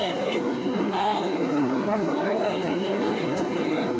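Steady road and engine rumble inside a moving car's cabin, with a voice singing short gliding notes over it.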